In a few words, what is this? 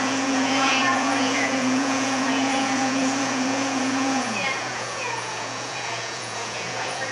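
blender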